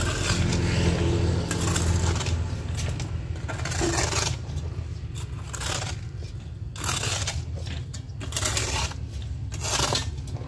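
A shovel blade scraping loose soil across concrete, in about six separate strokes, the first one long, over a steady low hum.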